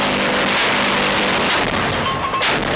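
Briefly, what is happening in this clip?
Naval deck gun firing.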